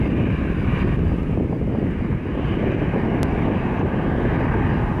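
Boeing 737-300's two CFM56-3B1 turbofan engines running steadily at low taxi thrust as the airliner turns and lines up on the runway, a continuous jet noise heavy in the low end.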